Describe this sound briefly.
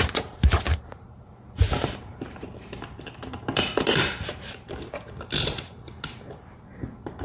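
Irregular clicks, scrapes and rustles of plastic and wire as an outlet is pushed back into a blue plastic electrical box, its wires folded in behind it.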